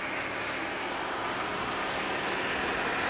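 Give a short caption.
Dacia Duster SUV driving.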